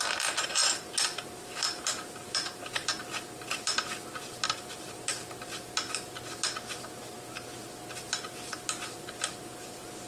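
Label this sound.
bolts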